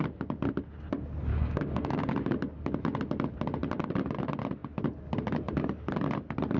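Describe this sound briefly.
Fireworks display: a rapid, near-continuous run of bangs and crackles, with only brief let-ups.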